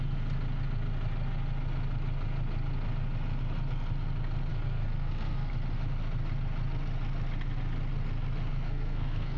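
Cat D6K2 dozer's diesel engine idling steadily, heard from inside the cab as an even low drone.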